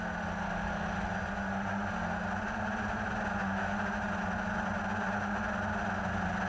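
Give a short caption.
Blade 350 QX3 quadcopter's electric motors and propellers buzzing steadily, heard up close from the onboard camera.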